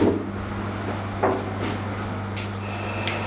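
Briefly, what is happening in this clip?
Kitchen handling noises: a few sharp knocks and one duller clunk from raw lamb being worked on a cutting board and a large aluminium pot being handled on a gas stove, over a steady low hum.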